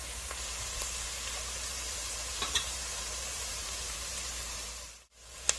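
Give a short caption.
Diced carrots and onion sweating in olive oil in a pot.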